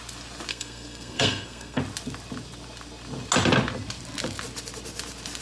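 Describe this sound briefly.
Thin beaten-egg omelette (kinshi tamago) sizzling gently in an oiled frying pan over low heat. A few sharp knocks against the pan come through.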